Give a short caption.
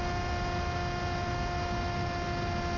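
Brushless electric motor and propeller of a Mini Drak flying wing running at steady cruise throttle, heard from on board: a steady hum with a stack of overtones over a rush of air.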